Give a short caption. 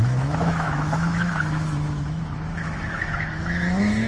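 BMW E30 being drifted: its engine revs climb and fall again and again as the car slides, with the tyres squealing in repeated bursts.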